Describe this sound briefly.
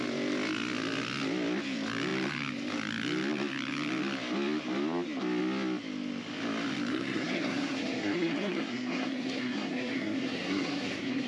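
Yamaha WR450F dirt bike's single-cylinder four-stroke engine running under way, its pitch rising and falling again and again as the throttle is worked through the gears.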